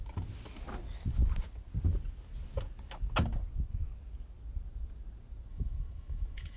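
Knocks and thumps of a blue catfish being lifted out of a landing net in a boat: a few sharp knocks, the loudest about one and three seconds in, over a steady low wind rumble on the microphone.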